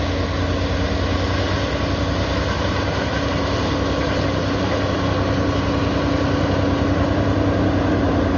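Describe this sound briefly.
Diesel engines of a Jordan spreader, powered by a Detroit Diesel, and the locomotive pushing it, running steadily under load as the spreader works slowly past, getting louder as it comes close.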